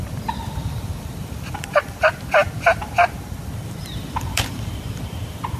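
A series of five wild-turkey yelps, about three a second, followed a second and a half later by a single sharp click.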